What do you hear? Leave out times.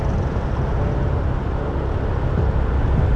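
Road traffic noise heard from a moving vehicle: a steady low rumble of engines and tyres.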